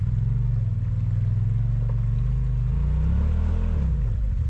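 Side-by-side UTV engine running on a rock-crawl trail, its pitch rising briefly about three seconds in and then dropping back.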